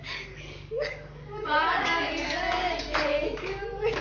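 Hands clapping, with voices over the clapping.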